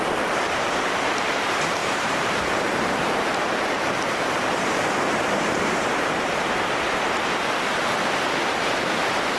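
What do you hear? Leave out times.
Ocean surf breaking and washing up the beach, heard as a steady, even rush of water.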